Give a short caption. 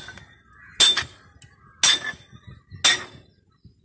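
Repeated metallic tapping as a hand-held bar strikes a round steel driving block sitting on a new cylinder liner, driving the liner into the bore of a four-cylinder diesel engine block until it seats flush.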